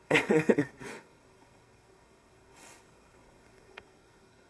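A short untranscribed vocal sound from a person's voice lasting about a second, then quiet apart from a faint breathy hiss about three seconds in and a soft click near the end.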